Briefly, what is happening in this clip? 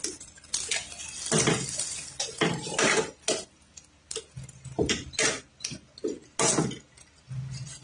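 Kitchen utensils and cookware clinking, tapping and knocking on and off.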